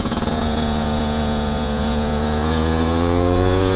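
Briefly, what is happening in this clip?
Yamaha F1ZR's 110cc two-stroke single-cylinder engine under way, its revs climbing and dropping several times as the throttle is opened and closed, with the raspy two-stroke note.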